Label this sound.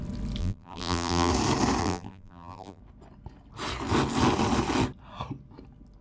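slurping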